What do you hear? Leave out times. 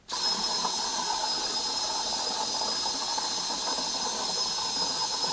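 Motor of a flexible-shaft drain cleaning machine whirring with a high whine as it spins its cable inside a blocked kitchen sink drain pipe.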